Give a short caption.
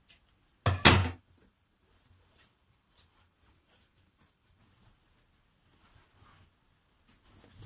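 Polycotton fabric rustling faintly as a sewn apron strap is handled and turned right side out by hand.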